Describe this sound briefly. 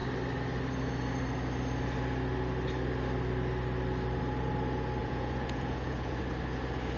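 Excavator diesel engine running steadily, heard from inside the cab as an even low hum.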